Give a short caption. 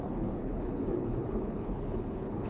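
Steady cabin noise inside an Airbus A350-900 airliner, a low, even rumble.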